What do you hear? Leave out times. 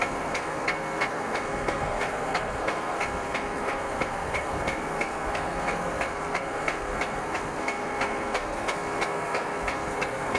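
A cable-pulling winch runs steadily.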